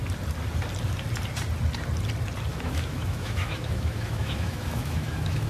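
A crowd of cats eating cooked rice: many small wet chewing and lapping clicks, scattered and irregular, over a steady low rumble.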